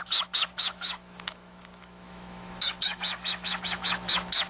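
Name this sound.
cockatiel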